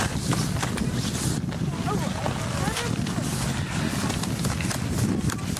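Children's voices chattering indistinctly over wind buffeting the microphone, with a few sharp clicks.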